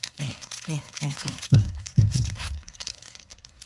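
Foil booster-pack wrapper of a Pokémon trading-card pack crinkling and tearing as it is pulled open and the cards are drawn out, with a few short hummed vocal sounds in the first second or so and two low bumps about halfway through.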